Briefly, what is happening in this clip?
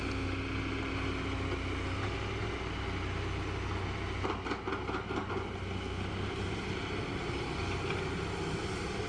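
Kobelco SK200 crawler excavator's diesel engine running steadily under load while it digs and heaps soil, a constant low rumble.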